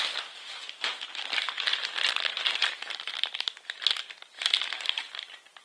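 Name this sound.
packing material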